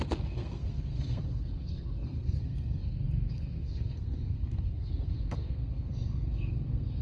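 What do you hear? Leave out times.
Outdoor background noise.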